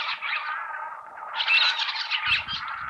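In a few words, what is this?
eagle chick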